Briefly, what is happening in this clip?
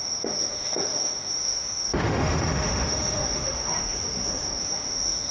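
Large aerial firework shell bursting.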